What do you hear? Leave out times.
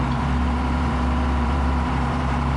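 John Deere 7610 tractor's six-cylinder diesel engine running steadily.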